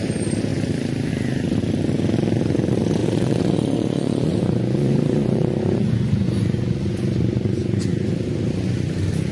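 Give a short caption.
Steady engine noise of motor vehicles running.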